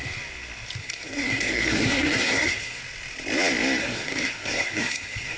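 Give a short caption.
Enduro motorcycle engine revving up and down over and over as it is ridden hard along a dirt trail, with wind noise.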